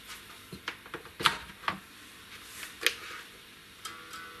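Scattered sharp clicks and knocks of handling: a guitar cable being plugged into a Peavey Envoy 110 combo amp's input jack and the guitar being handled. The loudest knocks come about one and a half and three seconds in.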